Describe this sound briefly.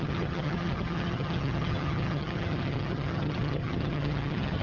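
Bass boat running flat out at about 75 mph: a loud, steady rush of wind on the microphone and water.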